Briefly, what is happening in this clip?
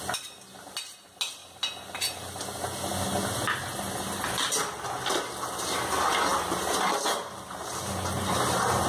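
Steel spoon stirring cooked black chickpeas around a metal kadai, scraping the pan, with frequent clinks of spoon on metal.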